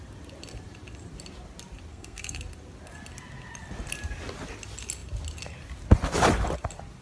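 Handling noise of a phone held close to the microphone: faint scattered clicks and rustles. About four seconds in these grow louder, with a sharp knock and a burst of rustling about six seconds in.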